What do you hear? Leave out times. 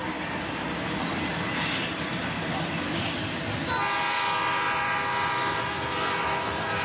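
Norfolk Southern freight locomotive's air horn sounding a chord of several notes.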